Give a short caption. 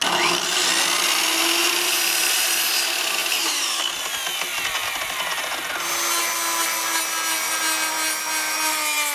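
Small handheld rotary tool with a sanding drum grinding a wooden plug.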